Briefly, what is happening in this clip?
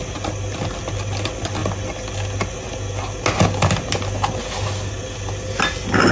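Paper tea bag sachets crinkling and rustling in the hands as they are pulled from a cardboard box and one is torn open, in scattered crackles and clicks.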